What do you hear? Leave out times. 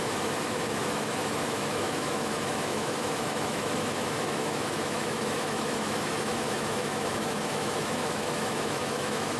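Gas soldering torch running with a steady rushing flame noise.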